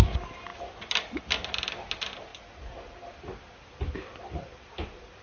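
Light, irregular clicks and rustles of movement in a wire pet-rat cage and its fabric hammock, with a quick run of ticks about one and a half seconds in.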